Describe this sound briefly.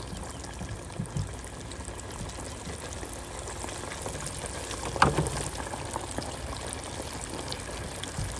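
Hot oil bubbling and sizzling in an electric deep fryer as cornmeal-coated whole sac-a-lait (crappie) fry, growing louder through the stretch. A few light knocks sound over it.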